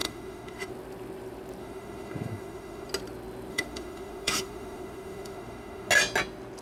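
Metal tongs clicking lightly against a stainless steel saucepan as chicken roulades are turned in poaching stock, then the pot lid clanks down onto the pan, two sharp knocks in quick succession about six seconds in, the loudest sound.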